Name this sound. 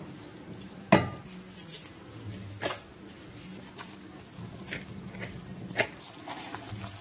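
frying food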